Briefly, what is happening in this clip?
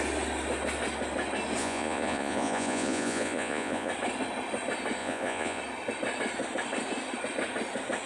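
Tejas Rajdhani Express coaches passing at speed behind a WAP-7 electric locomotive: fast, continuous clickety-clack of wheels over rail joints.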